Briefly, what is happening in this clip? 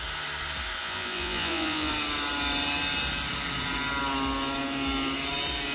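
Handheld electric power cutter cutting through a wall-board panel: a loud motor whine with a hiss, wavering slightly in pitch. It makes two long cuts.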